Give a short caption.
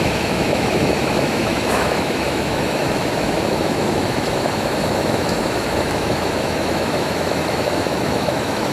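Jetboil canister gas stove burning with a steady roar under its cooking cup, freshly lit.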